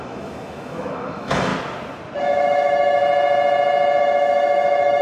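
Approaching Meitetsu electric train sounding its horn: a loud, steady two-tone blast that starts a little over two seconds in and holds without change. A short burst of hiss comes just before it.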